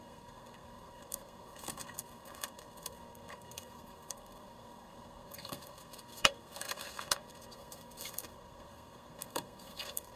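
Metal tools clicking and scraping against a motor terminal block's metal terminals while wires are desoldered from it: scattered clicks and short jangling scrapes, the sharpest click about six seconds in, over a faint steady hum.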